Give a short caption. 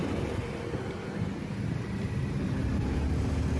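City street traffic.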